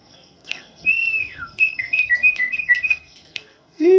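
Chopi blackbird giving a short run of clear whistled notes: a long note that slides down, then quick short notes alternating between two pitches, with a few sharp clicks between them.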